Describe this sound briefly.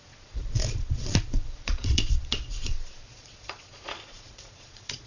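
Small metal clicks and scrapes as the parts of a metal TV coax plug are fitted and clamped onto coax cable by hand.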